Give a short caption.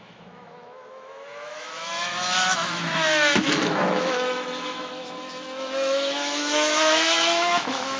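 Pagani Zonda Revolución's 6.0-litre Mercedes-AMG V12 on track.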